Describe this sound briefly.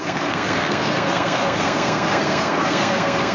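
Whiteboard duster rubbed back and forth over a whiteboard, wiping off marker writing.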